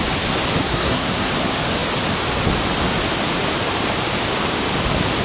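Waterfall in flood, a heavy mass of water pouring down into churning white water, making a loud, steady rushing noise.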